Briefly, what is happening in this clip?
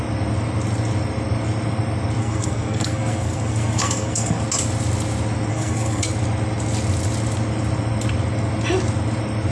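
Scattered clinks and clicks of a metal spoon against a metal pot as raw meatballs are dropped into water.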